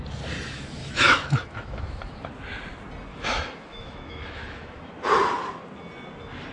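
A rock climber's hard, forceful breaths while pulling through a crack: short sharp exhalations every couple of seconds, the loudest about a second in and about five seconds in.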